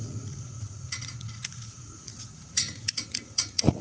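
Long-reach lighter clicking repeatedly at a propane ring burner, a quick run of sharp clicks in the second half; near the end the gas catches with a soft thump.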